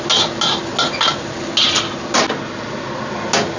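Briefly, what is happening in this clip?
Metal spatula stirring stir-fried water spinach and mushrooms in a wok, clanking and scraping against the pan over a steady sizzle and hum.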